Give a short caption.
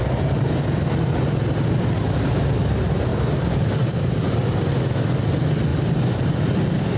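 Steady noise of slow, congested road traffic heard from a moving motorcycle.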